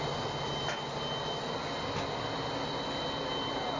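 Steady hiss and hum of a steam locomotive standing under steam, heard inside its cab, with a thin, constant high whine over it.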